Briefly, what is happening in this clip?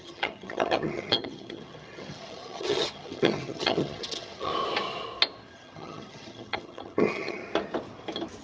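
Irregular metallic clicks and knocks of hands working on parts inside the crankcase of a Sentinel steam wagon engine.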